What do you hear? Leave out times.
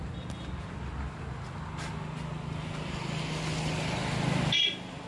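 Road traffic going by close at hand: a steady vehicle engine rumble.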